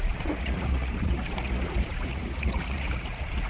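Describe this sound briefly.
Wind buffeting the microphone over river water lapping against a small boat, with a few separate sharp clicks and taps.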